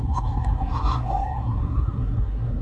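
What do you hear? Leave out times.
Bamboo stick stirring acrylic paint and pouring medium in a paper cup.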